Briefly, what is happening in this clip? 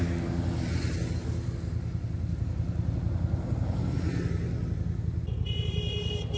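A side-by-side engine idling steadily close by while several side-by-sides and an ATV drive past on gravel one after another.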